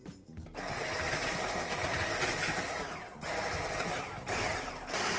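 Polaris hand blender with a whisk attachment running at speed, whisking eggs, cottage cheese and milk into a batter. The motor starts about a second in and cuts out briefly twice before running on.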